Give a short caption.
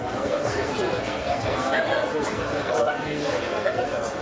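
A small group of young women chatting at once, their voices overlapping into indistinct conversation with no single voice standing out.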